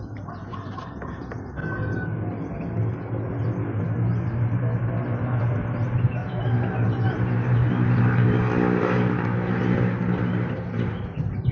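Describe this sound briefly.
Roosters crowing and small birds chirping, while a trowel scrapes and smooths wet cement mortar.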